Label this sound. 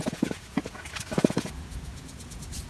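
cloth wiping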